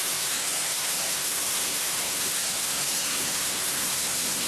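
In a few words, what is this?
explosion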